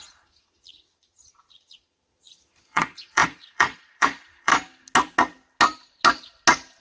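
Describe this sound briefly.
Hammer nailing a wooden crossbar onto a wooden post.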